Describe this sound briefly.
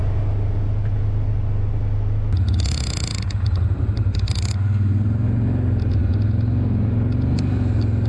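A 2022 Polaris Ranger XP 1000 Northstar UTV's twin-cylinder engine runs with a steady drone, heard from inside its enclosed cab. Tall weeds scrape and swish against the body in several loud passes.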